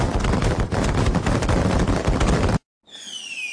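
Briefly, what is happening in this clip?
Fireworks: a few high falling whistles.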